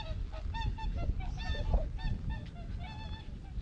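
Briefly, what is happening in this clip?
A flock of wild geese in flight, honking with many short calls overlapping.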